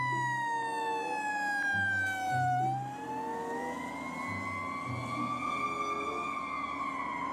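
Fire truck siren wailing. A single tone sweeps slowly down, rises again, and falls back toward the end.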